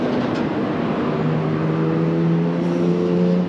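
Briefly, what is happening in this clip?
City road traffic going by: a steady rush of passing vehicles.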